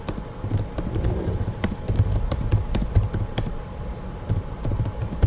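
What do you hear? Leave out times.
Typing on a computer keyboard, faint and irregular, as a message is typed into a video-call chat.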